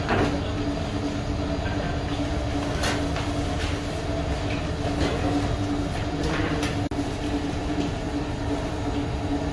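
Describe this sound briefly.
Steady machinery hum with a constant low tone, with a few clicks and knocks.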